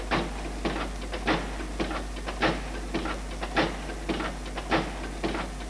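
A machine knocking in a steady rhythm, a little under two sharp knocks a second, over a constant low hum.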